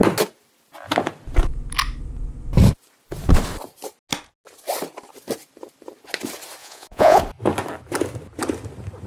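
A string of short, irregular rustles, soft thuds and clicks as a person moves about and handles cloth and small objects, with one louder knock nearly seven seconds in.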